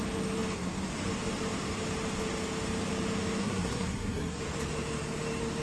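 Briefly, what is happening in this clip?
Diesel bus engine and road noise heard inside the cabin of a fast-moving KSRTC Minnal bus: a steady drone with a low engine note that shifts slightly now and then.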